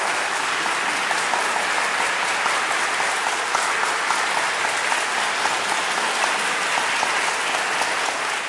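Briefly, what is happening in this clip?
Concert audience applauding.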